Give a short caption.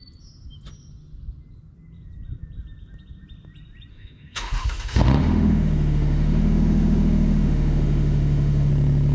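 2014 Toyota Sienna's 3.5-litre V6, straight-piped with no catalytic converters and breathing through the stock air box with a K&N filter, cold-started.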